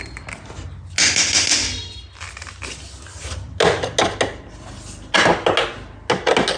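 Sharp clicks and knocks in four short bursts, from hands working at the wooden case of an old pendulum wall clock while trying to open it and free the movement.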